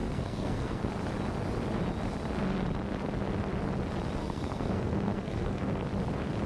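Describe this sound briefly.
3DR Solo quadcopter's motors and propellers running with a steady low drone, mixed with heavy wind rush on the microphone of the camera it carries.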